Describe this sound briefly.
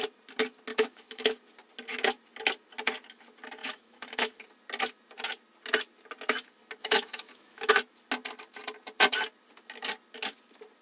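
Cordless drill-driver backing out the screws of a flat-screen TV's back cover and internal boards, its motor running in short spurts among rapid clicks and the clatter of screws and plastic being handled.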